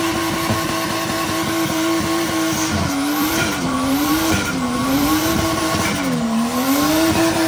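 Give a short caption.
Turbocharged Toyota 1G-FE inline-six with a straight-pipe exhaust held at high revs in a stationary burnout, the rear tyres spinning.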